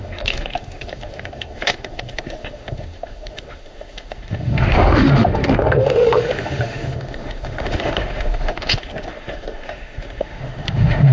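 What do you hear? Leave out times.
Underwater water noise around a swimming diver, heard through the camera.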